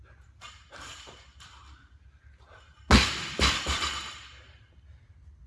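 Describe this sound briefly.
A 135-pound barbell loaded with bumper plates dropped onto rubber gym flooring: a loud crash.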